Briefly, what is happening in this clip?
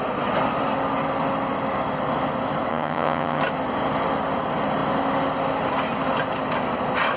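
Komatsu 895 forwarder running steadily with its engine and hydraulic crane working, as the grapple loads eucalyptus logs onto the bunk.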